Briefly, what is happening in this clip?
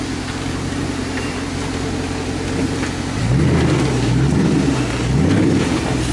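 2013 Dodge Charger SRT8's 6.4-litre HEMI V8 heard from inside the cabin, running steadily at low speed.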